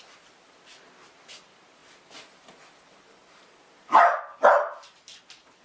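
A small dog barking twice in quick succession, two short sharp barks about half a second apart, about three and a half seconds in.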